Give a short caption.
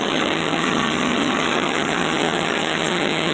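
Automatic tunnel car wash spraying water against the car's body and windows, heard from inside the cabin as a loud, steady rushing wash.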